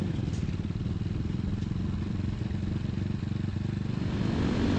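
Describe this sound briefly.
Single-cylinder engines of Honda Trail 70 mini bikes running as the bikes pull away.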